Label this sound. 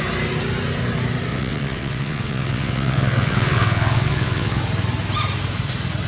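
vehicle engine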